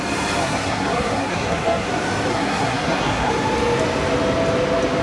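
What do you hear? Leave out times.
Electric trains in a station. A departing double-deck regional train's traction motors whine, climbing in pitch as it accelerates out, over a steady rail rumble that grows louder.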